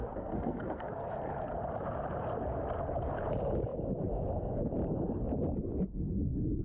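Rushing whitewater and wind buffeting an action camera mounted on a surfboard as it rides a breaking wave, a loud steady rush that thins out about five and a half seconds in.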